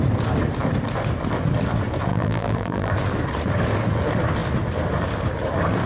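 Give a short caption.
A ridden horse's hoofbeats on the sand footing of an indoor arena, a steady rhythm of thuds.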